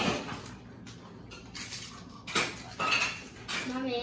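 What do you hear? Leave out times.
Cutlery and dishes clinking and scraping in short, irregular clicks.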